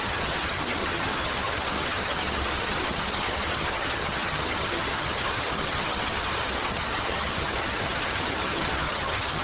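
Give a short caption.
Steady rain, an even hiss of many fine drops that holds constant throughout.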